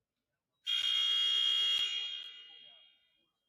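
Gym scoreboard buzzer sounding once about half a second in: a loud, steady, high tone held for about a second, then dying away over the next second and a half. It marks the end of the break between quarters, calling the teams back onto the court.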